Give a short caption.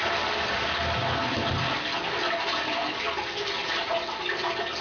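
Toilet flushing.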